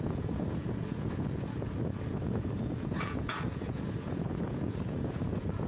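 Steady low roar of a busy commercial kitchen around a large dosa griddle, with two short hissing sounds about two and a half seconds in.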